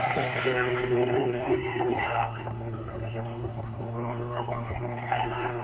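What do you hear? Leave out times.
Thai longtail boat engine running steadily at an even speed, a low, rough drone.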